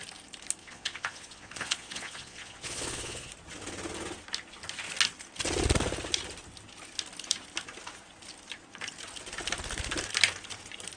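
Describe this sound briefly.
A flock of rosy-faced lovebirds bathing in a shallow dish of water: constant chirping and chattering with sharp little clicks, broken several times by louder bursts of wing-flapping and splashing.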